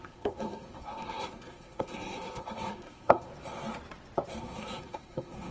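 A coin scraping the coating off a scratch-off lottery ticket, in repeated rasping strokes with a few sharp clicks between them.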